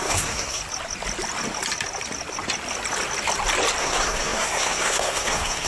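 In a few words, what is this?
lake water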